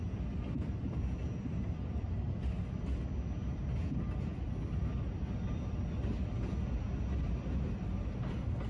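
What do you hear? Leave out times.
Subway work train of flat cars passing close by: a steady low rumble of steel wheels on the rails, with a few sharp clacks over the rail joints.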